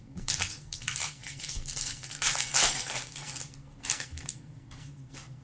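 Plastic wrapper of a Topps Match Attax trading-card pack crinkling as it is handled and slit open with a blade, loudest about two and a half seconds in, with a few short crackles after.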